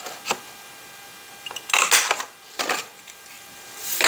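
Handheld corner rounder punch snapping through cardstock as corners are rounded: several short, sharp clicks, the loudest a close pair about two seconds in and one near the end.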